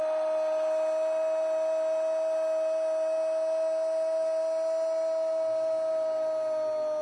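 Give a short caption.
A Brazilian Portuguese TV football commentator's long drawn-out "Gooool" goal cry.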